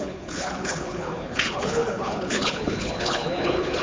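Fencers' footwork on the strip: scattered short stamps and shoe squeaks over the murmur of talk in a large hall.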